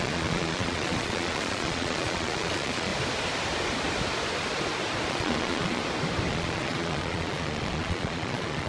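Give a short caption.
Ocean surf breaking, heard as a steady, even rushing wash.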